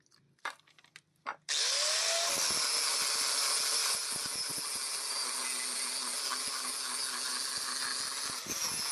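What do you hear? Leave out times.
Angle grinder grinding the edge of an iron meat cleaver blade.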